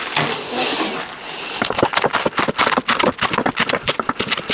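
A knife slicing sweetheart cabbage leaves on a wooden chopping board: a quick, even run of knocks as the blade hits the board, starting about two seconds in. Before that, softer scattered handling noises.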